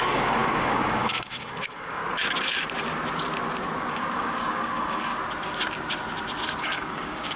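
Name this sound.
motorcycle engine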